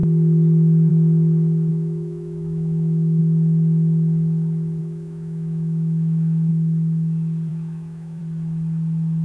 Rue Jean Jaurès, Haspres, France - Haspres - Département du Nord - église St Hugues et St Achere - Tintements.
Haspres - Département du Nord
église St Hugues et St Achere
Tintements.
France métropolitaine, France, 19 April